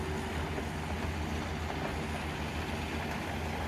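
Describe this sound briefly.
A mobile impact stone crusher and a Hitachi excavator's diesel running steadily together, the crusher rumbling and clattering as it breaks rock fed into its hopper.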